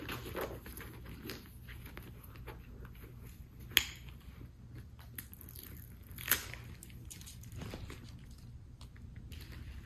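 A new black handbag being handled: faint rustling and rubbing of the bag, with two sharp clicks about three and a half and six seconds in.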